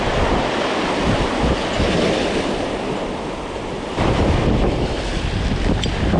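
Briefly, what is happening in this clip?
Wind buffeting the microphone over surf washing against the rocks of a jetty.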